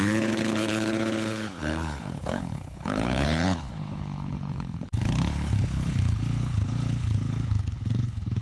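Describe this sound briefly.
Dirt bike engine revving hard.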